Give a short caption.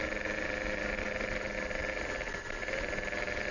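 Two-stroke Yamaha RX motorcycle engine running at a steady cruise, heard from the rider's seat.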